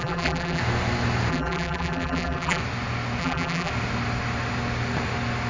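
Steady low mechanical hum of a running machine, even throughout, with a few faint ticks in the first half.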